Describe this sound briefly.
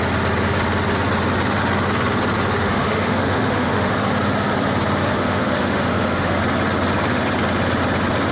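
Engine-driven rice thresher running steadily while threshing rice, a constant machine hum.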